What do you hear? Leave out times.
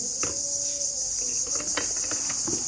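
A steady high-pitched insect chorus, with faint voices in the background and occasional sharp knocks.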